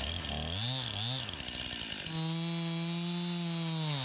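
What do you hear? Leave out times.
Chainsaw cutting into a standing tree.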